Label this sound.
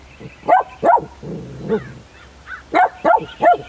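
dog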